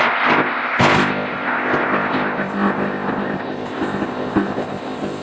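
Close thunderclap over heavy rain: a sudden sharp crack, a second crack about a second later, then loud rumbling for several seconds.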